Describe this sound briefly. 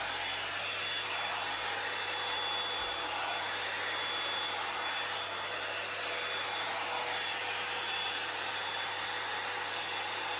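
Toni & Guy hot air volumiser brush running steadily: a continuous rush of blown air with a faint steady whine, drawn through long hair as it dries.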